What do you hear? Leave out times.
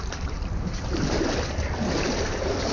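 Water splashing and running off a jet ski and its trailer as they are towed out of the water up a boat ramp, over a steady low rumble with wind on the microphone.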